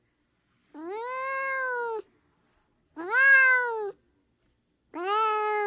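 A cat meowing: three long, drawn-out meows about a second apart, each rising and then falling in pitch, the middle one the loudest, after the tail end of another meow at the start.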